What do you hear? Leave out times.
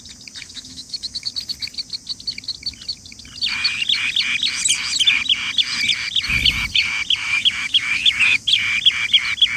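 Asian green bee-eater nestlings begging: fast trains of short chirps that stop and start again several times.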